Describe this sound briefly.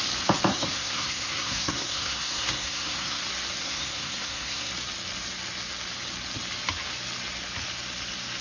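Tomato wedges frying in hot oil in a nonstick wok, stirred with a wooden spatula.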